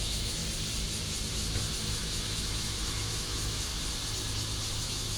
民富路一段, Yangmei Dist. - Next to the pool
Cicada cry, Bird call, train runs through, Traffic sound, Next to the pool
Taoyuan City, Taiwan, August 2017